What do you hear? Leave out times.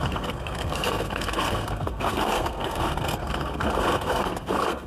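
Glossy plastic courier mailer bag rustling and crinkling in irregular bursts as it is pulled open and handled.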